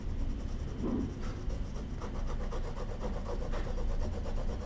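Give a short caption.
Pen scratching on sketchbook paper in short strokes, with fingers rubbing across the page. The sound is faint.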